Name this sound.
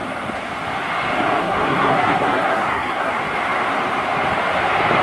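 jet engine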